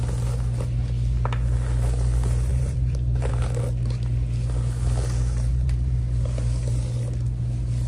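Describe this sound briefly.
Shampoo lather being scrubbed through wet coily hair and scalp with gloved fingers and a scalp brush: short, scratchy, crackling scrubbing strokes over a steady low hum.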